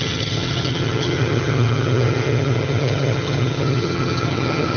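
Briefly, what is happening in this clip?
Vacuum excavation truck running, a steady low hum from its engine and blower with air rushing through the suction tube.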